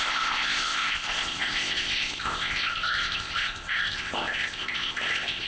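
Eggplant halves deep-frying in hot oil, a steady sizzle that cuts off abruptly for a moment near the end.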